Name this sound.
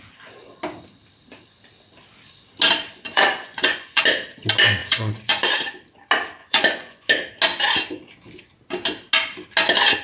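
spoon in pot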